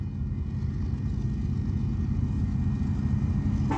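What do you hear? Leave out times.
Union Pacific 1982, an SD70ACe diesel locomotive, leads a freight train past.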